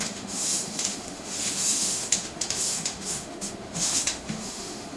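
Toy packaging being rustled and handled: a series of short rustles and small clicks.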